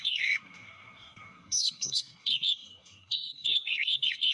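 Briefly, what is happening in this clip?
Oriental magpie-robin singing loudly in repeated bursts: clear arching whistled notes mixed with sharp, high, clicky notes, phrase after phrase with short pauses between.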